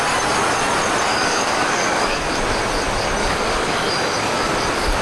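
Insects chirping in a rapid, even, high-pitched pulsing over steady background noise, with a few low rumbles near the end.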